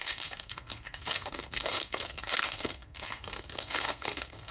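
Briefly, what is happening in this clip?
Foil wrapper of a basketball trading-card pack being torn open and peeled apart.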